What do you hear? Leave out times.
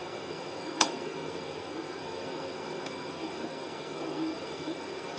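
A steady mechanical hum, like a fan, runs throughout.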